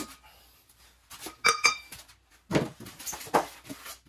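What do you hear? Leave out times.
Cardboard packaging sliding, scraping and rustling as a boxed steel floor jack is unpacked, with scattered sharp knocks and clicks from the metal jack and its parts being handled and the handle being fitted.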